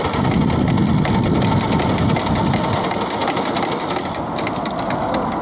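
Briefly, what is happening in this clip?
Miniature steam road vehicles running: a steady mechanical running sound.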